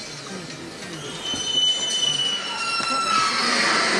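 A high-pitched squeal of several thin tones, gliding slightly downward for about two seconds, followed near the end by a louder rush of noise.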